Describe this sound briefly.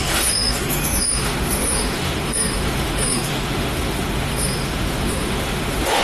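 Instruments bumped in the dark.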